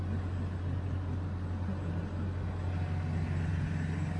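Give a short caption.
Ram 5500's 6.7-litre Cummins inline-six diesel idling steadily.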